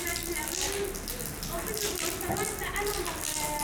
A constant rain is falling on La Rochelle this morning. Water is falling from gutters.
La Rochelle, France, May 2018